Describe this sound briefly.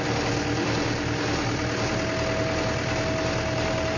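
Concrete transit mixer truck's diesel engine idling steadily while the operator sets the drum control lever for washing the drum.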